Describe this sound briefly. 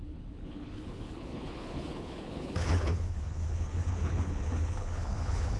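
Jeep Gladiator Mojave pickup driving, a steady low rumble of engine and road noise.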